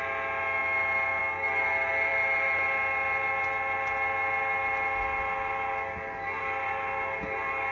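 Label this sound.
alarm beacon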